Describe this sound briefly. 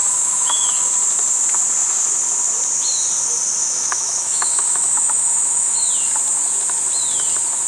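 A steady, high-pitched drone of summer insects.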